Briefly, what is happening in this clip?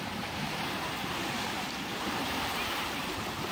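Steady rush of a muddy river's current, churning around young elephants wading through it.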